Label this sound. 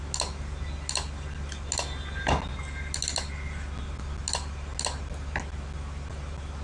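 computer mouse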